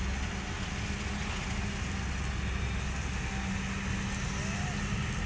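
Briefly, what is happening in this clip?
Hyundai 220LC-9S excavator's diesel engine running steadily under hydraulic load as the machine swings a loaded bucket of gravel.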